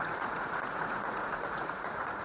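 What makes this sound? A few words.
audience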